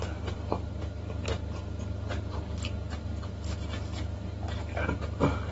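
Close-miked chewing of a mouthful of grilled lamb chop and rice, with scattered wet mouth clicks and smacks. A slightly louder smack comes a little before the end, over a steady low hum.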